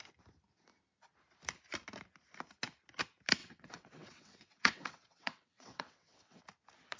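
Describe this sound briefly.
A multi-disc plastic DVD case being handled and shut.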